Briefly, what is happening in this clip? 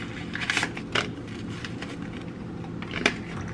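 Paper tea-bag wrapper being torn open and rustled, a few light clicks and crinkles.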